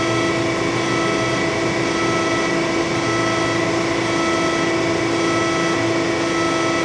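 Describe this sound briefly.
Articulating boom lift's hydraulic power unit running as the platform is raised and swung: a steady machine hum with one strong constant tone.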